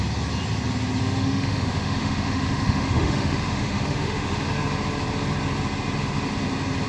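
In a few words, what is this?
dump truck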